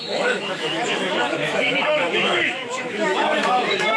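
Several people talking at once, overlapping chatter without a clear single speaker.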